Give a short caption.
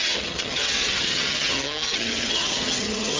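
Several small 65 cc two-stroke youth motocross bikes racing, their engines revving up and falling back over and over, with several overlapping whines rising and falling in pitch as the bikes pass.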